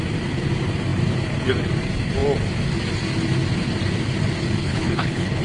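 Steady low rumble of a large commercial gas burner firing under a wide pan of frying ghee.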